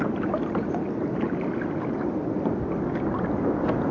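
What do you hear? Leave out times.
Small waves lapping against a kayak's hull, a steady wash of water, with a few short sharp slaps scattered through.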